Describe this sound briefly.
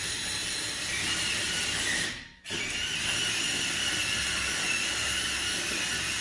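Brushless electric track-drive motors and gearboxes of a 1:14 RC Volvo EC160E excavator whining as it drives forward and back and steers, with proportional control. The whine comes in a series of runs separated by short stops.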